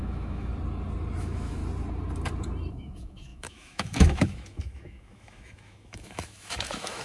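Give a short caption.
BMW 118d's 2.0-litre four-cylinder diesel idling steadily.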